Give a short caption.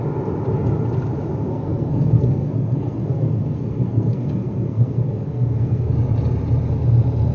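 Steady road and engine noise of a moving car, heard from inside the cabin as a low, even rumble.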